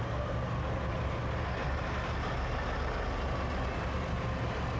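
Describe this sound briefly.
Western Star truck's diesel engine running as it drives slowly past.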